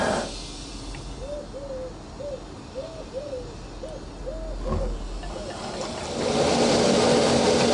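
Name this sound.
pouring liquid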